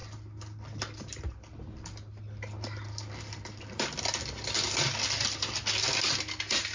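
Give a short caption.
A Topps Chrome trading-card box and its foil packs being torn open, the wrappers crinkling in irregular bursts of tearing and rustling.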